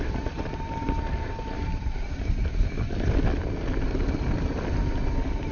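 YT Izzo trail bike ridden over a dirt singletrack: a continuous rumble of wind and tyres, with frequent small knocks and rattles from the bike over bumps.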